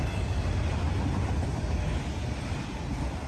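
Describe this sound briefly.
A long freight train of autorack cars rolling past close by, a steady rumble of steel wheels on the rails.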